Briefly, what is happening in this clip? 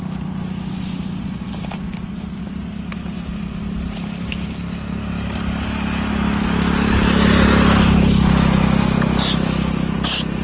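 Insects chirring steadily with an even, rapid pulse.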